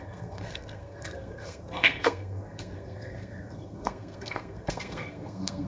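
Wet chewing and lip-smacking of a person eating rice and fish curry by hand, with the soft squish of fingers mixing rice on a plate. Two sharper clicks stand out a little over one and a half seconds in, over a steady low hum.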